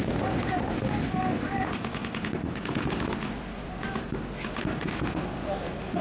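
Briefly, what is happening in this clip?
Paintball markers firing rapid strings of shots, many guns overlapping into a dense crackle.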